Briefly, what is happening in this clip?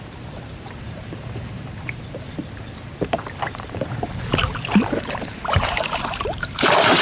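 Water lapping and trickling faintly against a boat's side.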